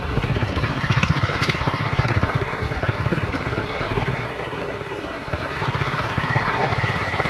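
Motorcycle engine running steadily while being ridden, with a fast, even beat from its firing.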